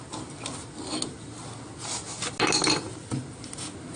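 Small metal pick scraping and ticking against a VW Beetle swing-axle bearing housing and splined axle shaft as a little seal is worked out, with a short rattle of metal clinks a little past halfway.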